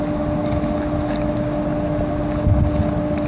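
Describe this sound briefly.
Steady low drone with a constant hum, under the soft squelching and scraping of a white plastic spoon stirring a mayonnaise-and-cream-coated salad in a plastic bowl.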